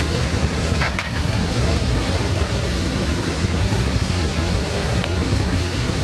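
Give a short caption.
Wood fire burning in a metal fire pit: a steady low rushing with a few sharp crackles scattered through it.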